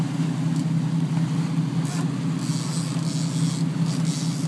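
A fishing boat's engine running steadily at speed, with the rush of its wake and spray over the hull.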